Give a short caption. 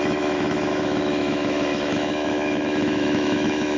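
Ogawa two-stroke petrol chainsaw with a 22-inch bar running at a steady, unchanging speed, with no revving and no cutting load.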